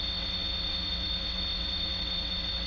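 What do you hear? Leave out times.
Steady electrical mains hum in the audio feed, with a thin high-pitched whine over it and no change throughout.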